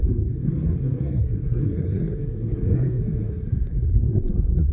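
Wind buffeting the microphone over a steady low rumble from Yasur volcano's crater as lava spatters from the vent in a small strombolian eruption. A few sharp clicks near the end.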